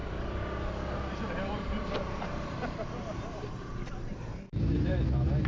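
Engine noise under faint voices: a distant engine holds one steady note for about three seconds, sinking slightly in pitch. After a sudden break near the end, a louder steady low engine rumble takes over.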